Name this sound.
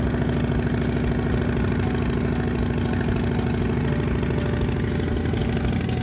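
motorcycle engine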